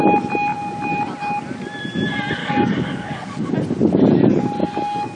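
Hoofbeats of a cantering show jumper on a grass arena under general outdoor noise. A steady high tone runs for about three and a half seconds, stops, then sounds again briefly near the end.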